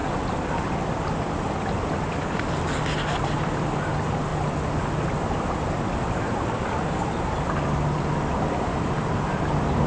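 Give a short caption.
Small rock fountain trickling steadily, water falling into a little pond.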